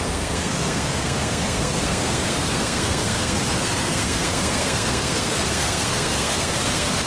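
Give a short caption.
Iguazu Falls.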